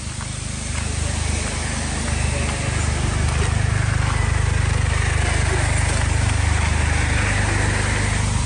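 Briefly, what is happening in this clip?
A car passing on the road.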